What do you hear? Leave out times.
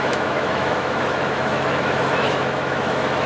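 Cabin noise of a JR Central HC85 series hybrid diesel railcar running at speed: a steady rumble of wheels on rail with a low hum underneath, heard inside the passenger car.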